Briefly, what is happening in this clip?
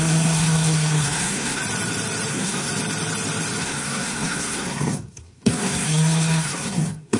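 Electric mixer grinder grinding roasted black cardamom pods to a coarse powder. A few knocks and clicks come first.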